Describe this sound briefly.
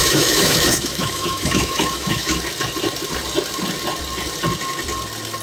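Motor-driven domestic sewing machine stitching through cotton fabric, with a steady whine.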